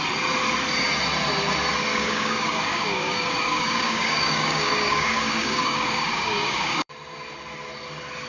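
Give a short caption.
Corded upright vacuum cleaner running on carpet: a steady motor whine over a rush of air, its tone wavering slightly with each push and pull.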